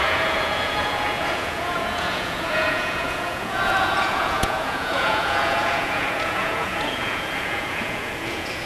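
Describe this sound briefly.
Badminton hall ambience during a rally: a steady murmur of many voices in a large reverberant hall, with occasional sharp racket hits on the shuttlecock and footfalls on the court.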